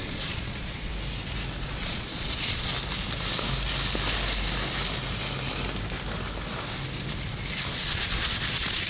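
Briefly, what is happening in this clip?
Close-up rubbing and scrubbing on the microphone, swelling and fading in slow waves, as in an ASMR shampoo and head massage, with a couple of soft knocks.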